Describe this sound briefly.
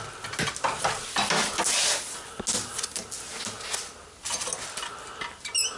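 BX armoured cable being stripped by hand at a bench vise: the spiral metal armour clinks and rattles against the vise and cutters in irregular metallic clacks as it is cut and twisted off the copper wires.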